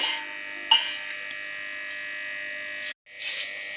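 A metal spoon stirring in a steel pot, with a single sharp clink about a second in. After that a quiet, steady electrical hum runs on, and the sound cuts out briefly just after three seconds.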